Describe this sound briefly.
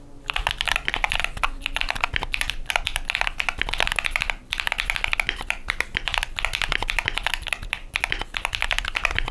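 Typing on an Epomaker GK68XS 65% mechanical keyboard with Akko CS Blue tactile switches and Akko ASA keycaps.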